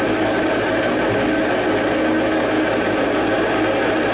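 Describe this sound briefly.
Piston aircraft engine running steadily at an even pitch.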